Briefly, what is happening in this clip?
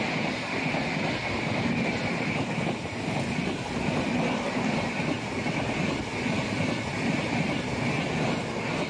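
Jan Shatabdi Express passenger train sounding its multi-tone horn in several long blasts with short breaks as it approaches, getting louder.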